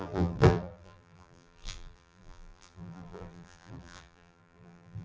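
A drawer being pulled open with a loud clatter about half a second in, followed by a few lighter knocks and clicks as things inside are moved about.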